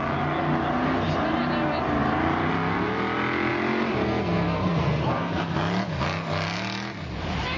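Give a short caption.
BriSCA F1 stock car's V8 engine running round the oval, its revs rising and falling repeatedly.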